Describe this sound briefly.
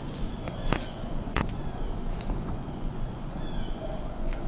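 Steady, high-pitched chorus of crickets and other insects in the evening woods, one unbroken shrill drone.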